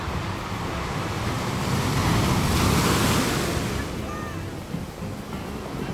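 Ocean surf breaking on the beach: a wave swells to its loudest about two and a half to three and a half seconds in and then washes away. Wind rumbles on the microphone throughout.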